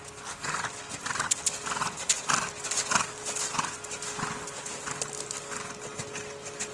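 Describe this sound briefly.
Hoofbeats of a Hanoverian mare cantering on sand arena footing.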